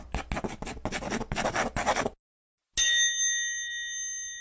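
A wooden stick scratching letters into a layer of flour on a wooden board: a quick run of short scratches that stops suddenly. Just under a second later a single bright bell-like ding rings out and slowly fades.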